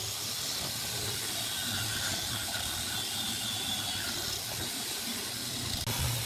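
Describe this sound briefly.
A few light wooden knocks.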